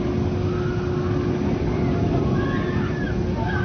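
Bolliger & Mabillard steel sit-down roller coaster train running through its track and vertical loop, a steady low rumble with a constant hum under it.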